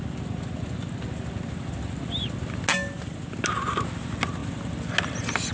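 A single sharp air-rifle shot about two and a half seconds in, followed by several lighter clicks and knocks.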